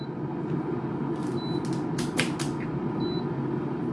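Touch-control panel of a Bella Pro Series air fryer giving three short high beeps about a second and a half apart as its buttons are pressed after the cooking cycle has ended. Under them are a few light taps and the steady whir of the air fryer's fan.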